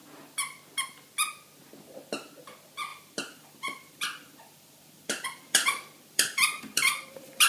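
Puppy yapping: a run of short, high-pitched barks starting about half a second in, coming faster and louder over the last three seconds.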